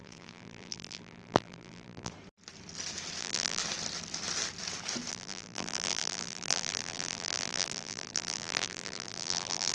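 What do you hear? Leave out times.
Plastic courier mailer and plastic wrapping crinkling as hands tear and pull them open.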